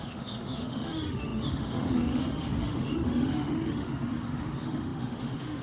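Caged towa-towa songbirds singing a fast run of short chirping notes, over a low steady background rumble.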